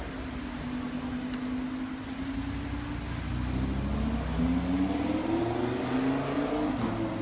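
Supercar engine pulling away, running low and steady at first, then revving up through the gears as it accelerates off, its pitch climbing and dropping back at each shift and growing louder from about halfway.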